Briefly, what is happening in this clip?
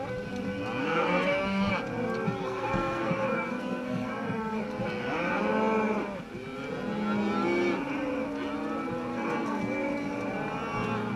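A herd of beef cows and calves mooing and bawling, many calls overlapping one another without a break.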